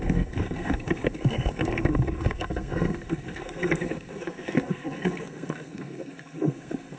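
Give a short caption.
Underwater noise picked up by a diving camera: irregular rushing and crackling.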